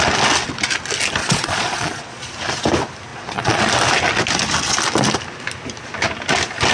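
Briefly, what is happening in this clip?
Paper shopping bag and plastic snack packets rustling and crinkling in repeated bursts as they are handled and unpacked.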